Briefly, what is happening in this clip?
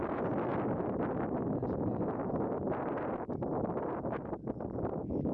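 Wind blowing across the camera's microphone.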